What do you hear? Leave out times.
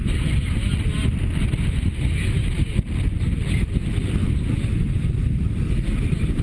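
Wind rushing over a camera microphone carried in flight under a paraglider wing: a steady, loud low rumble with a lighter hiss above it.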